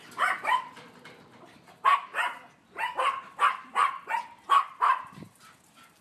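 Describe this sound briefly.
Small dogs, Yorkshire terriers among them, barking: a few scattered barks.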